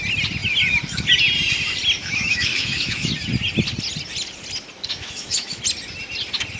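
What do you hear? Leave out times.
Many songbirds chirping and calling at once, short high chirps overlapping without a break.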